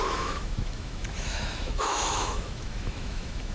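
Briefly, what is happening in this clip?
A man breathing hard in about five loud gasps and exhales, his reaction to the shock of freezing lake water.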